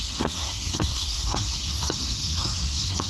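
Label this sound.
footsteps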